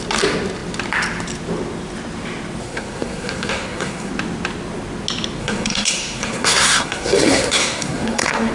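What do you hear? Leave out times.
Small plastic model railway containers clicking and clattering as they are handled, taken from their packaging and set down on a wooden table, mixed with the handling of their cardboard boxes.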